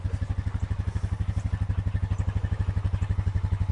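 Four-wheeler (ATV) engine idling steadily: an even, fast putter of about a dozen beats a second.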